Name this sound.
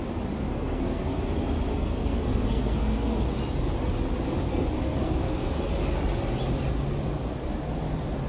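funicular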